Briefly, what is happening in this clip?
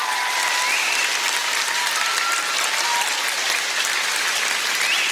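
Audience applauding steadily, with a few faint voices calling out over the clapping.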